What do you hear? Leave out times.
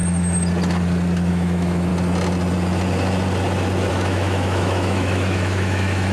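A 1963 Chevrolet Impala on the road: a steady low drone of engine and road noise.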